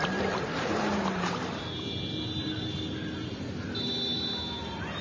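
Muddy floodwater rushing and splashing for about two seconds. Then a high, steady buzzing tone sounds twice, with a gap between.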